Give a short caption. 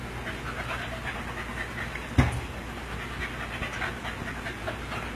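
Dog panting as it play-fights with a Siamese kitten.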